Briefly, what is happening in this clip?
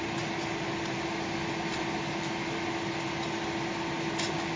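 Steady airliner cabin noise during taxi: the engines at idle and the cabin air-conditioning make an even hiss, with a strong, steady mid-pitched hum throughout. A few faint clicks sound now and then.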